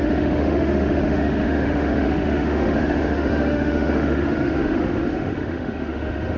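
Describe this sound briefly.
Cummins B3.3 four-cylinder diesel engine running steadily after being started.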